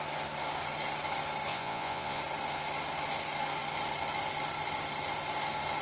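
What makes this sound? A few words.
spray gun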